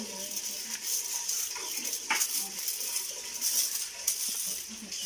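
Aluminium foil crinkling now and then as a large foil-wrapped pan is handled, loudest near the end, over a steady high hiss.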